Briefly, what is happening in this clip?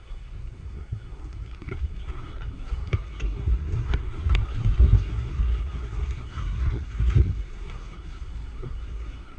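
Sea kayak being paddled: paddle blades dipping and splashing and water washing along the hull, with wind buffeting the microphone in gusts.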